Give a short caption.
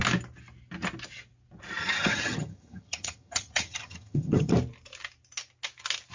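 Power drill-driver with a hex socket backing out the housing bolts of a cast-metal coax tap.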